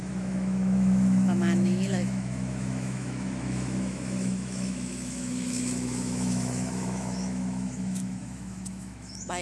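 A motor running steadily with a low, even hum that swells about half a second in and eases off toward the end; a brief voice is heard around one and a half seconds in.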